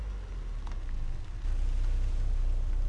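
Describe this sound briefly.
A compact SUV's engine running at low speed as the car reverses into a parking spot close by, a steady low rumble that grows louder as it nears.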